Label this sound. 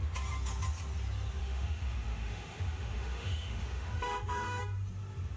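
car horn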